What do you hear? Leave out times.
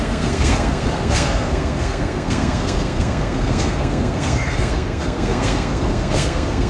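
Indian Railways freight train of covered box wagons and car carrier wagons rolling past, wheels clicking steadily over the rail joints.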